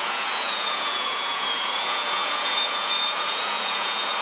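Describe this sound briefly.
Electric meat grinder switched on, its motor running with a steady high whine.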